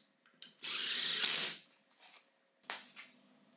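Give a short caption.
Screws being driven into a motor housing with a screwdriver.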